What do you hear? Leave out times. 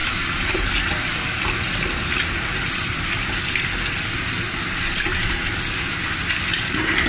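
Kitchen tap running steadily into a stainless steel bowl of sea moss, with small splashes as a hand swishes the moss through the water to wash the salt out.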